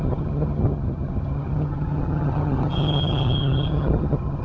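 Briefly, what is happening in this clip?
Sport motorcycle engine running steadily while riding along the road, a dense continuous rumble.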